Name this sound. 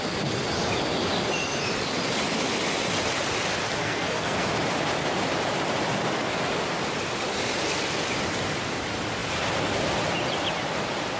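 ocean waves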